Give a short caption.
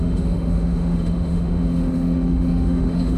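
Alexander Dennis Enviro 200 single-deck bus's diesel engine heard from inside the passenger saloon, running steadily as the bus drives.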